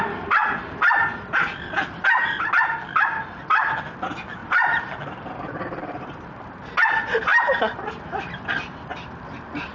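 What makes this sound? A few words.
parrot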